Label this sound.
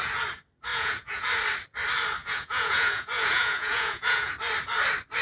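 crow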